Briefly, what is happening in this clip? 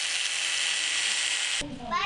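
Electric angle grinder running with its disc cutting into a panel: a steady, loud, high-pitched grinding hiss.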